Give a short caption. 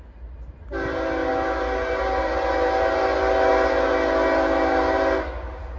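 Diesel freight locomotive's air horn sounding for a grade crossing: a long blast, a short blast and another long blast, several tones at once.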